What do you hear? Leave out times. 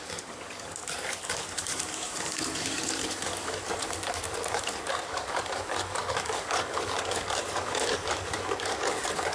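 LGB garden-scale model train of ten passenger coaches passing close by on brass track.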